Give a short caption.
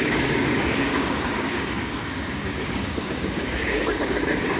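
Freight cars of a long mixed freight train rolling past on the track: a steady rumble and rattle of wheels on rail, with no horn or locomotive engine standing out.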